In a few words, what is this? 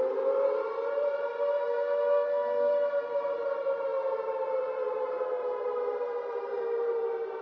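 siren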